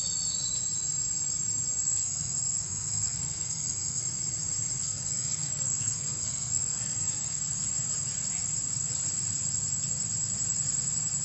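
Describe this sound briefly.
Steady, high-pitched chorus of forest insects, unbroken throughout, over a steady low rumble.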